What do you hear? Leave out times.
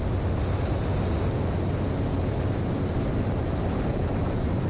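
Aerobatic plane's engine running with air rushing over the airframe, heard from onboard: a loud, steady roar over a low hum.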